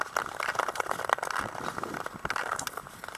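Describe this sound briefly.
Ice skate blades scraping and crackling over natural ice as the skater strokes along, a continuous gritty hiss.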